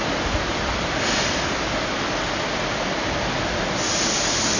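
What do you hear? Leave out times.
Steady rushing background noise with no speech.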